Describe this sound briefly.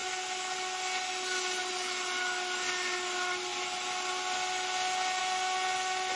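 A hand-held power tool's electric motor running steadily at one speed, giving a steady whine that holds its pitch throughout.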